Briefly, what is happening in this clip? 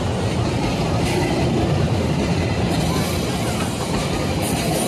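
A passenger train's coaches roll past close by at speed, their wheels clacking over the rail joints.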